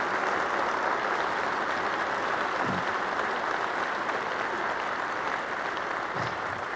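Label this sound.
applause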